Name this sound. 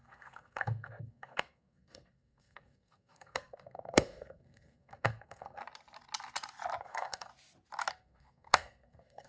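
camera motor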